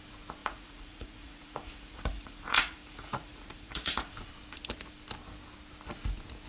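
Small plastic-and-metal clicks and taps from a mobility scooter throttle potentiometer being handled and prised at by hand, with a few sharper clicks near the middle.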